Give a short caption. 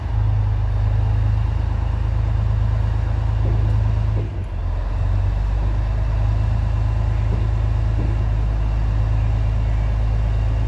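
Heavy tracked recovery vehicle's engine running under load while its crane boom holds up a tank track unit.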